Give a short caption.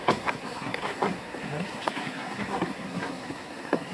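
Kayak paddles splashing in shallow water and knocking now and then against plastic sit-on-top kayak hulls, in irregular short splashes and clacks, with faint voices.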